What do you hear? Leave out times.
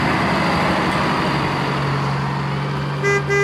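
Heavy truck engine running steadily.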